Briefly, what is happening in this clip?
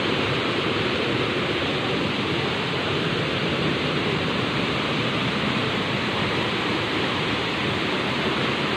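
A tall waterfall's falling water, a loud steady rush heard at close range from the path behind the falls.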